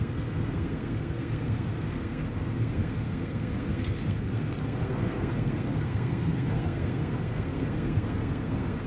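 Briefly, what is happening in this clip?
Steady low rumble of a boat's motor running close by, with no change in pitch.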